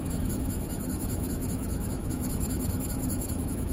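2B graphite pencil shading on paper with light pressure: a faint, steady scratching of strokes laid down as a layer of tone.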